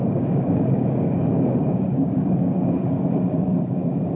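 Trolley car running along the track with a steady rumble of wheels on rail.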